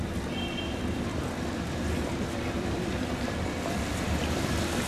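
Hess electric trolleybus drawing closer, a steady rumbling hiss of tyres and drive that grows gradually louder, with wind on the microphone.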